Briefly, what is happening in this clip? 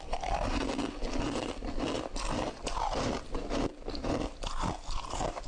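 Thick, fluffy freezer frost crunching as a hand grabs and squeezes it, a quick unbroken run of crunches.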